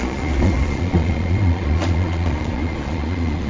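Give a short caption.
Running sound of a Sapporo streetcar A1100 low-floor tram heard from inside the car.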